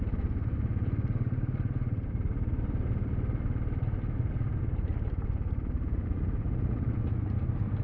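Royal Enfield 350's single-cylinder engine running steadily under way on a dirt track, a fast even beat low in pitch, heard close up from the rider's camera.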